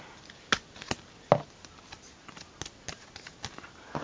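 Trading cards and plastic card holders being handled on a tabletop: a few sharp clicks and taps in the first second and a half, then fainter ticks.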